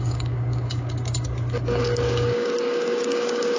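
Small clicks and taps of a screwdriver and fingers handling a die-cast HO scale model locomotive while its screws are worked out of the underside. A steady low hum stops about two-thirds of the way through, and a faint steady tone sets in about halfway.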